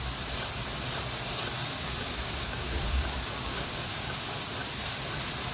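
Steady sizzling hiss of food frying in a pan.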